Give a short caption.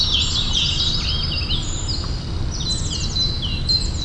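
Songbirds chirping and singing, many short high notes in quick runs throughout, over a steady low rumble of outdoor background noise.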